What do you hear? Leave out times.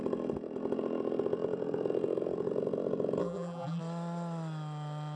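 Two-stroke chainsaw bucking a fallen, rotten white fir. The engine note drops into a rough, noisy cutting sound in two long stretches, and between them the engine runs high with a wavering note.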